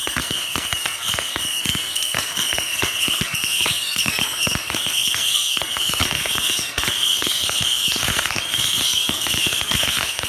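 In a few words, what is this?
firecrackers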